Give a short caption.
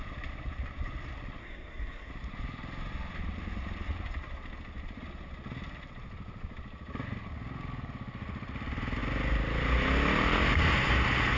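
KTM 690 Enduro's single-cylinder engine running at low revs over a rough dirt track.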